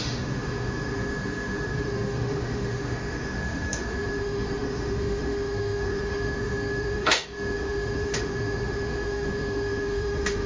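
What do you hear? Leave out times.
Pet nail grinder running with a steady high-pitched whine as its rotary drum files down a dog's nails.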